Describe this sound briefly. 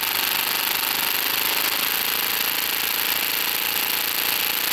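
Lego brick model of an inline-seven engine running steadily, its plastic crankshaft and pistons working with a continuous mechanical clatter and hum.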